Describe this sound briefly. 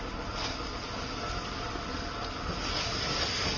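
Chilli sauce and fries sizzling in a steel wok.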